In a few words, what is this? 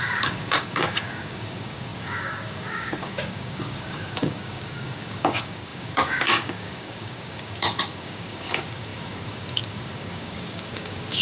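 mixer grinder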